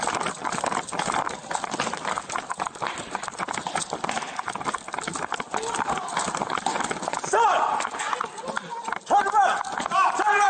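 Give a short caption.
Running footsteps pounding on a hard store floor with the body-worn camera jolting and rubbing at each stride, a fast run of thuds and rustle.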